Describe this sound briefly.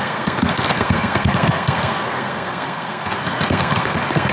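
Typing on a computer keyboard.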